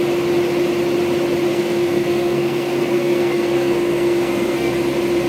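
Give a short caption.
Diesel engine running steadily at idle close by, with a strong unchanging hum at one pitch.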